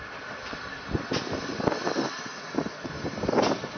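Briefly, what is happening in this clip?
A GWR 57xx-class pannier tank steam locomotive moving slowly past.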